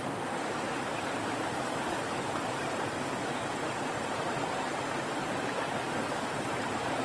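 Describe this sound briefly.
Steady rush of a rocky mountain stream, an even, unbroken water noise.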